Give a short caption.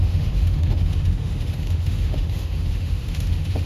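Road and engine noise inside a moving car's cabin: a steady low rumble with a fainter hiss over it and a few small ticks.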